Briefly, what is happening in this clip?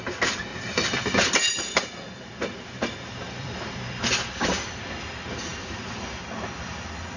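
Amtrak passenger train's stainless-steel cars passing close by, wheels clacking over rail joints over a rushing noise.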